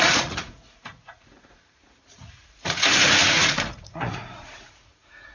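Two close rustling scrapes, about a second each, at the start and again about two and a half seconds in, from a hand and sweatshirt sleeve rubbing and brushing against the open sheet-metal washing machine cabinet, with a few light clicks between.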